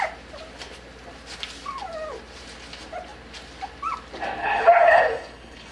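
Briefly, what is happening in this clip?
Young puppies yelping and whimpering at play.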